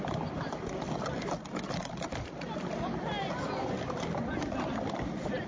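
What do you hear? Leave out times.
Plastic sport-stacking cups clacking quickly against each other and the mat as they are stacked up and down in 3-6-3 sequences, in many quick runs of sharp clicks. Steady chatter of a crowded hall runs underneath.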